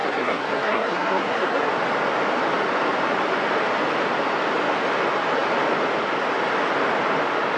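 Steady road and wind noise of a car travelling at highway speed, heard from inside the cabin.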